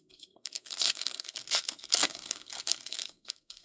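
Foil wrapper of a Panini Prizm football card pack being torn open and crinkled as the cards are pulled out: a run of crackly rustles that stops just before the end.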